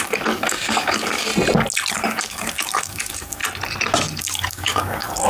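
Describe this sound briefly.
Close-miked eating sounds: wet chewing and lip smacks.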